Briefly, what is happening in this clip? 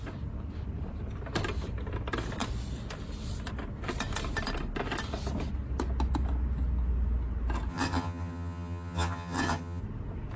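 Scattered light clicks and taps of plastic as a toy drink vending machine is handled and set in place by a gloved hand.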